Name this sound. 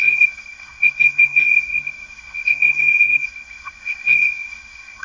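eagle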